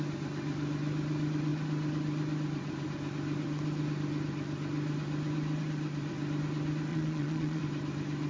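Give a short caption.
A BMW E23 735i's straight-six engine idling steadily, heard from inside the cabin as an even, low hum.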